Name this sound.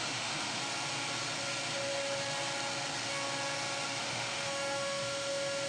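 CNC router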